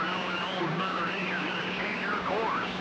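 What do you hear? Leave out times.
CB radio receiver hissing with band static, weak garbled voices coming and going in the noise.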